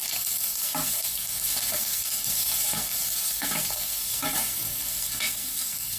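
Minced garlic and ginger sizzling in hot oil in a frying pan, a steady hiss. A metal spoon clinks sharply against a steel plate several times as the last of the garlic is scraped off.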